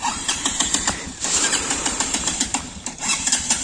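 Motorcycle climbing a muddy slope, heard from a distance as a rough, rapid clatter with a hiss of noise.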